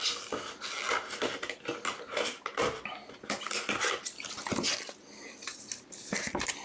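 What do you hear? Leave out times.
Trading cards in plastic sleeves being handled and set down on a table: faint scattered rustles, clicks and taps.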